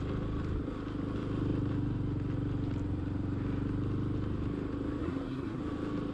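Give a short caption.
Motorcycle engine running as the bike rides over a rocky dirt track, its note dipping and picking up again with the throttle, with knocks and rattles from the rough ground underneath.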